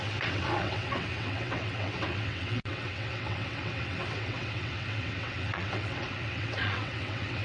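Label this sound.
stirring pan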